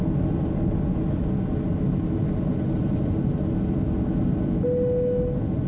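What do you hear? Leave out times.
Cabin noise of a Boeing 737-600 taxiing: a steady rumble and hiss of its CFM56 engines at idle and the air conditioning, heard inside the cabin.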